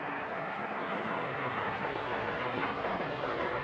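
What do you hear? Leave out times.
ANA Boeing 787-8 Dreamliner's Rolls-Royce Trent 1000 jet engines on final approach: a loud jet rumble with a faint falling whine.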